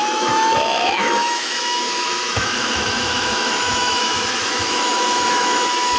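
Cordless handheld vacuum running: a steady motor whine over rushing airflow, which winds down with a falling whine as it is switched off near the end.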